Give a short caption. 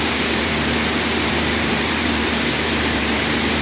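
Heavy industrial machinery running steadily.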